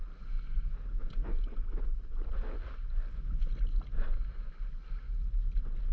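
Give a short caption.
Stand-up paddle strokes through calm sea water.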